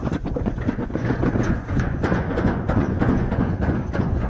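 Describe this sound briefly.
Toboggan sled running fast down a stainless-steel chute: a loud, steady rolling rumble with rapid rattling clicks throughout.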